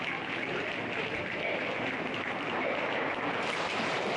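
A large audience making a rainstorm sound together with their hands, patting their legs, a dense, even noise of many hands like heavy rain. It grows brighter and fuller about three and a half seconds in.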